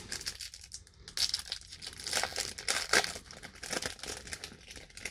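Plastic-foil baseball card pack wrapper crinkling and tearing as it is opened, a dense run of crackles with a couple of short pauses.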